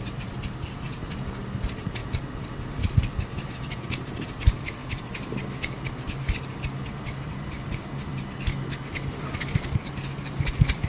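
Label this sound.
hands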